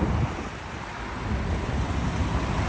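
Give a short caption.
Road traffic heard from a motorcycle moving in the flow: engines running with a steady road noise.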